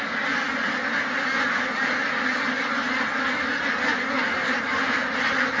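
A flock of thousands of white domestic ducks quacking all at once: a steady, dense din of overlapping quacks with no single call standing out.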